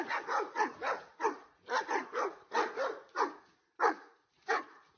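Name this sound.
dog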